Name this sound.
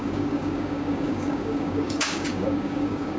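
painting tool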